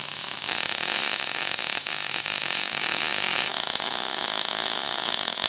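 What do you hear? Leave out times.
Wire-feed (MIG) welding arc crackling and hissing as steel is welded.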